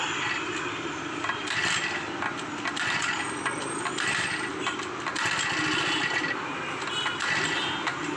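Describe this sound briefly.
Small four-stroke petrol engine being started without catching: scattered sharp clicks and knocks from the starter and controls over a steady hiss, with no engine running.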